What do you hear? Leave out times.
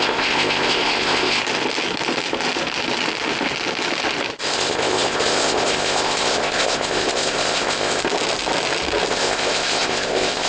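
Rotary rock tumbler running, rocks and tumbling media clattering continuously inside its turning barrel.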